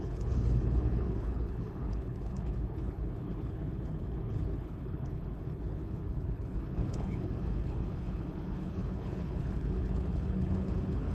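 Subaru Sambar kei vehicle driving at steady speed: low, steady rumble of its small 660 cc three-cylinder engine and tyre noise heard from inside the cabin.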